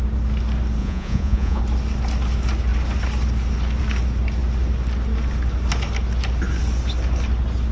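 A steady low hum dominates, with faint scattered rustles and a few small clicks over it.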